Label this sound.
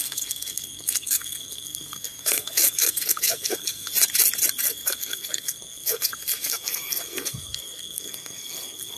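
grass rustling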